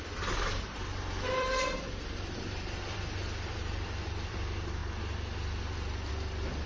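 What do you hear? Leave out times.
Tractor diesel engine running at a steady idle, a low even rumble.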